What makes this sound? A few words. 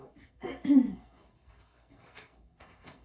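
throat clearing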